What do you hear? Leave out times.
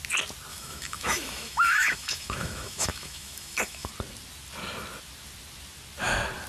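Close-mic mouth and breath sounds from a man.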